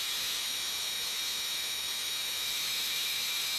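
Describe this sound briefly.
Angle grinder running at full speed with no disc fitted, a steady high whine over a hiss. It is on test after a repair and, to its owner, runs smoothly with no play in its new bronze plain bearing.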